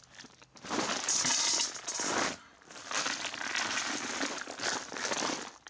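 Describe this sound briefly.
Russian coins of 1 to 10 rubles pouring from a plastic container into a galvanized steel bucket, clattering and clinking metal on metal.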